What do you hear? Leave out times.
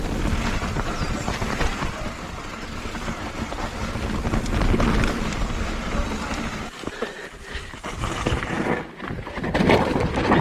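Mountain bike riding down a muddy, rooty trail, heard through a GoPro on the rider: a steady rush of tyre and wind noise with frequent knocks and rattles as the bike goes over roots.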